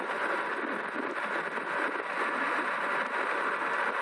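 Steady rush of wind on the microphone mixed with fat-tyre road noise from an electric bike riding at speed.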